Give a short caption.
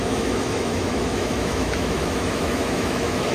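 Tunnel car wash dryer blowers running: a loud, steady rush of air.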